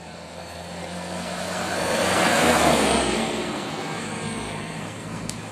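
Container truck driving past close by: engine and tyre noise swell, peak about three seconds in, then fade as it moves away.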